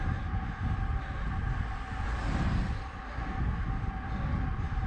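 Wind rush and rumble on an action camera's microphone, with tyre noise, from a road bike rolling at about 32 km/h on Roval Rapide CLX64 deep-section carbon wheels. A faint steady tone sits above the rumble, and the hiss swells briefly about two seconds in.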